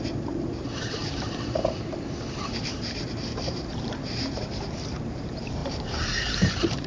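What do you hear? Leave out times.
Steady low rumble of wind and water around a small boat, with patches of higher hiss that come and go, while a spinning reel is cranked to bring in a small mangrove snapper.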